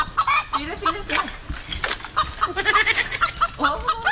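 Chickens clucking and squawking in a run of short calls, busiest about three seconds in, with indistinct human voices mixed in.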